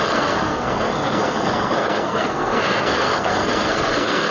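BRS backpacking canister stove burning steadily under a percolator, a constant gas hiss.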